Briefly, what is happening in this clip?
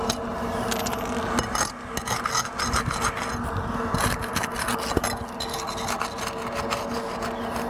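Steel flat bar scraping and prying under asphalt roof shingles, a continuous rasping scrape broken by many sharp clicks as the shingles are loosened and checked for nails.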